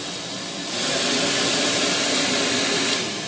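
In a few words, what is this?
hair dryer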